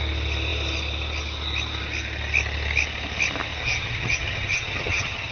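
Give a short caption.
Night crickets: one steady high trill.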